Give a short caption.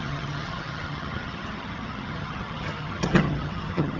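A 2003 Honda Pilot's door being opened.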